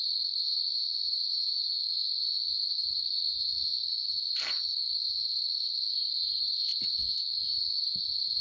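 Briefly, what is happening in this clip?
Steady night insect chorus: a continuous, even, high-pitched sound with no break.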